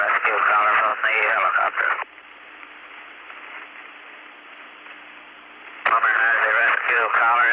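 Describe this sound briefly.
Two-way voice radio traffic with a narrow, tinny sound: three long stretches of hard-to-make-out speech over a steady static hiss, with hiss alone between them.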